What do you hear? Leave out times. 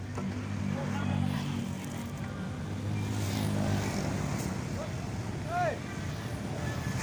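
Shovel and hoe blades scraping and scooping into a pile of sand and gravel.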